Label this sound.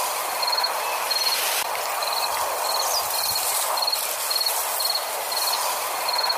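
cricket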